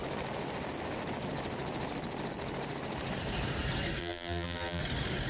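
Steady low engine rumble with a fast, even pulse, growing a little louder about three and a half seconds in.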